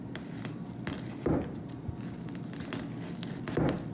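Kitchen knife slicing slowly through an onion, the blade knocking on the cutting board twice, about two seconds apart, with faint small clicks between.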